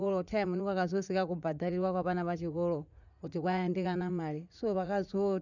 Binga Craft Centre, Binga, Zimbabwe - Barbara Mudimba - I'm a producer...
We are together with Barbara Mudimba and the sales assistant, Viola Mwembe at the Craft Centre in Binga. Viola translates from the ChiTonga. Barbara is a woman from Kariangwe, a village in the Binga district. She started weaving baskets as a means of survival, providing for herself and her family. Here, she tells us about what it means to her being a creative producer.
Barbara used to belong to a club of women basket-weavers in Kariangwe.